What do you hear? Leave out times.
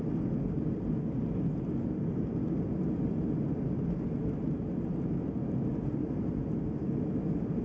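Airbus A319 jet engines at takeoff thrust heard from inside the cabin: a loud, steady roar through the takeoff roll and climb-out.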